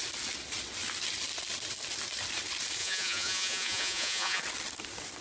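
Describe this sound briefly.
Packaging being handled: a small cardboard box opened, a paper instruction sheet rustled and a plastic bag crinkled, in irregular rustles, scrapes and clicks.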